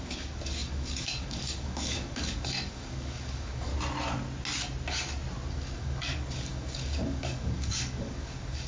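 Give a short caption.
Steel plastering trowel scraping and clicking as gypsum plaster (Knauf Rotband) is scooped off a float and spread on a wall, with metal-on-metal clinks of trowel against float.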